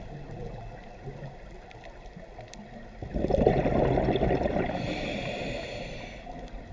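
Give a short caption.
Scuba diver breathing through a regulator underwater, four slow breath cycles: each a loud low rumble of exhaust bubbles and a short hiss of air through the demand valve, with quieter water noise between breaths.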